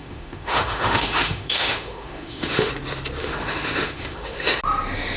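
Lemon being juiced by hand on a plastic citrus reamer: irregular scraping and squishing strokes as the half is pressed and twisted, with one sharp knock about two seconds in.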